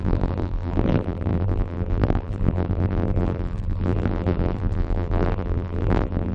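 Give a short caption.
Wind buffeting a helmet-mounted GoPro HERO4 as a mountain bike descends singletrack at speed, over a constant rumble of tyres on dirt. The bike knocks and rattles irregularly as it goes over rough ground.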